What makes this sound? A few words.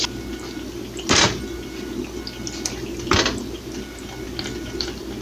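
tap water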